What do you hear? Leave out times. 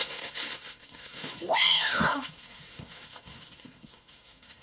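Clear plastic bag around a plush toy crinkling as it is handled.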